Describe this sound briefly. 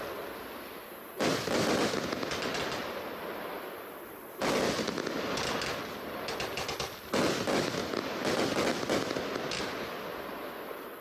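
A 20 mm, 50-shot consumer firework cake firing mine-to-salute shots.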